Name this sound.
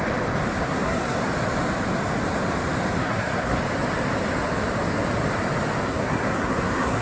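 floodwater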